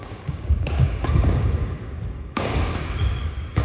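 Badminton rally on a wooden indoor court: a string of sharp racket hits on the shuttlecock, the loudest about two and a half seconds in. Players' feet thud on the floor between the hits, with a couple of brief high shoe squeaks.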